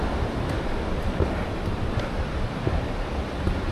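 Steady outdoor noise with a low rumble, and a few faint footsteps on stone trail steps.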